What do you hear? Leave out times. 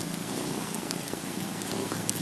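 Kitten purring steadily and faintly, with scattered small clicks as it chews and gnaws on an ear of corn on the cob.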